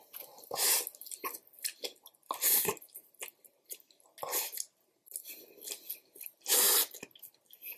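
Close-miked ASMR eating sounds: chow mein noodles slurped into the mouth in four loud hissing pulls, the loudest near the end, with wet chewing between.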